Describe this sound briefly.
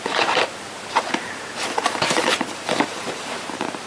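Cardboard phone box with a plastic front window being handled and turned over in the hands.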